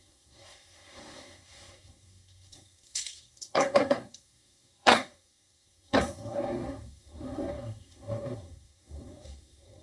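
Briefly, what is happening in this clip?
Shaving gear and hard items being handled and set down at a bathroom sink: a run of scattered sharp clicks, clinks and knocks.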